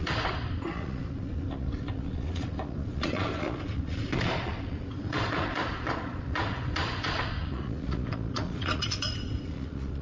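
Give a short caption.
Metal hand tools, a wrench, a ratchet and a hex key, clinking and clicking against the tractor's brake fittings at irregular moments, with quick runs of clicks later on. A steady low hum sits underneath.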